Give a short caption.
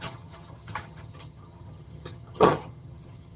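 Kitchen utensils and a plastic tub clicking and clattering now and then as spinach is handled.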